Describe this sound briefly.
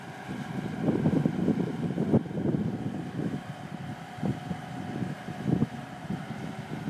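A boatyard travel lift's diesel engine running steadily as its slings hoist a sailboat out of the water.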